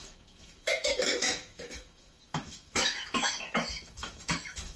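A man coughing in fits, choking after something went down the wrong pipe: a cluster of coughs about a second in, then a run of separate coughs through the second half.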